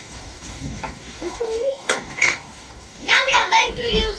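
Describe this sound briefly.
A metal spoon and containers clinking and knocking against a stainless-steel cooking pot: about eight separate short strikes as spices are added and stirred in.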